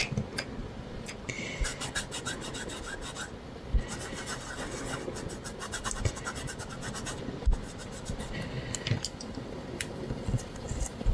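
A foam finger dauber dabbing and rubbing ink through a plastic stencil onto paper: a steady run of soft scratchy taps and rubs. Two low thumps stand out, about four seconds in and again near eight seconds.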